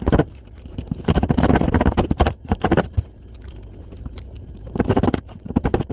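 Serrated knife sawing at the woody base of a pine cone, rapid rasping strokes in bursts: a dense run from about one to three seconds in, then a few more strokes near the end.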